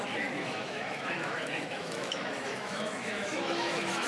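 A table knife sawing through the crunchy cinnamon-sugar crust of Tonga Toast, a thick stuffed French toast, with a steady crackling scrape and a light click of cutlery, over restaurant chatter.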